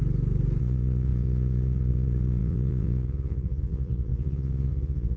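Motorbike engine running while riding, a steady, muffled low hum that turns into an uneven throbbing about two and a half seconds in.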